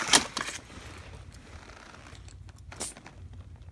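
Handling noises: a quick run of sharp clicks and rustling right at the start, then a single click about three seconds in, as hand tools are handled against the tire.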